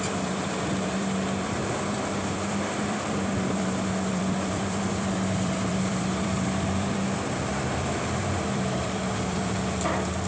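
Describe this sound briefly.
Caterpillar 330B hydraulic excavator's diesel engine running steadily with a constant hum as its demolition grapple works on a brick wall.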